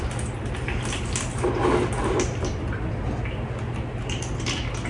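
Water poured slowly from a plastic gallon jug onto a freshly potted plant, trickling and dripping into the saucer beneath as the potting medium is soaked.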